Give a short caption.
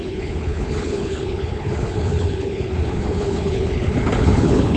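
Freight cars of a CSX manifest train rolling past at close range.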